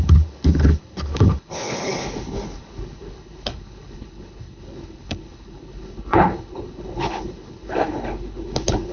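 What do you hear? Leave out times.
Typing on a computer keyboard.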